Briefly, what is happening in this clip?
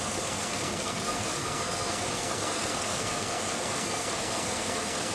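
Buick 455 V8 engine idling steadily, heard at the front of the engine by the belt-driven accessories, with a thin steady whine mixed into the running noise.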